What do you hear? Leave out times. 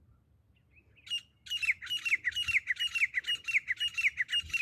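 Grey francolin calling: two short harsh notes.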